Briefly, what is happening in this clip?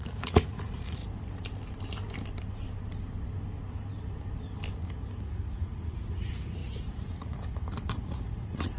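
Cellophane shrink-wrap being torn and pulled off a cardboard perfume box.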